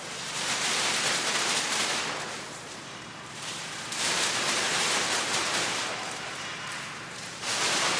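A plastic bag rustling and brushing against a wall in three long swells of scraping noise, each about two seconds, with quieter stretches between.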